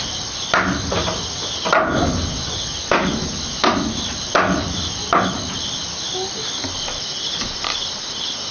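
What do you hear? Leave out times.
Insects chirring steadily.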